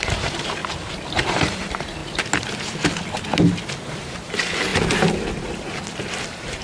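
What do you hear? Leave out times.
Folding canvas camp cot being put together: the canvas rustles and scrapes as the tubular frame is fitted into it, with scattered clicks and knocks from the frame.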